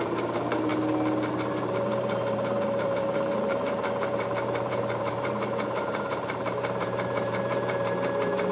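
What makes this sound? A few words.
film projector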